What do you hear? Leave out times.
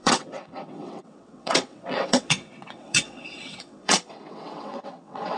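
Fingerboard being ridden over a wooden pyramid ramp and a cast ledge: the board's small wheels rolling in short stretches, broken again and again by sharp clacks as the deck pops, grinds and lands.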